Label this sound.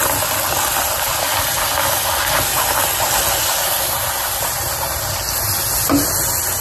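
frying oil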